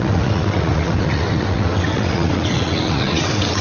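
Badminton hall ambience: a steady low hum with faint background voices, and a few sharp ticks in the second half, from play on the nearby courts.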